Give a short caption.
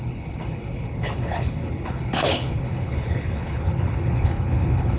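Kitchen knife cutting raw chicken breast on a wooden cutting board, with three sharp knocks of knife and hand on the board and a few fainter taps, over a low steady rumble.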